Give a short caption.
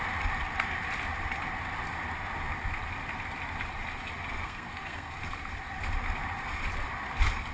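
Mountain bike riding fast down a dirt woodland trail: steady wind rush on the camera microphone, with tyres rolling on dirt and the bike rattling and knocking over bumps.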